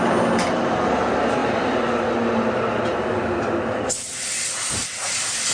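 Bridgeport milling machine running steadily with its end mill in a mild steel plate. About three and a half seconds in, a compressed-air blow gun starts with a sudden loud hiss, blowing the swarf off the workpiece.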